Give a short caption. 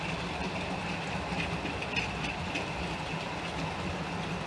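Model freight train rolling along the track: a steady whirr of wheels on rail and the locomotive's motor, with a faint high whine.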